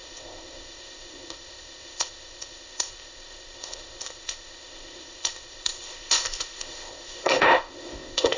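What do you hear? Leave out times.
Small metallic clicks and scratches of a lock pick and tension wrench working the pin tumblers of an American Lock 1100 padlock.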